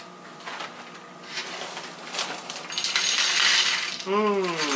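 Dry Lucky Charms cereal poured from the box into a bowl: a dense stream of small clicks as the pieces hit the bowl, starting about one and a half seconds in and lasting a few seconds. Near the end, a short falling hum from a man's voice.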